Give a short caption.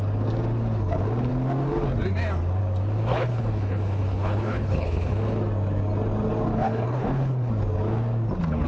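Turbocharged Nissan Patrol GQ's TB42 straight-six petrol engine working hard as the truck drives a rough off-road track, its revs rising and falling repeatedly with throttle.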